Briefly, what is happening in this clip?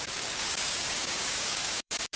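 Television static.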